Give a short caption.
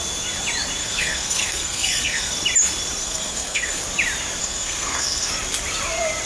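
Small birds chirping and calling over and over in short notes and quick rising or falling whistles, over a steady high insect buzz.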